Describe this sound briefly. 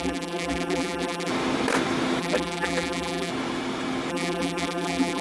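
Steady hum of an electric fan.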